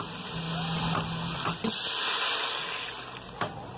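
A glass of water poured into a hot stainless-steel pot of guajillo chiles, onion and garlic frying in oil, giving a hissing rush that swells about two seconds in and dies away, with a few sharp clicks.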